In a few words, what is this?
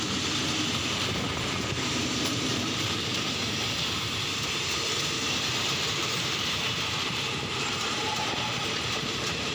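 passenger train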